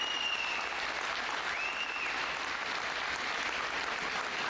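Audience applauding steadily, with two brief high whistles over the clapping, one at the start and one about one and a half seconds in.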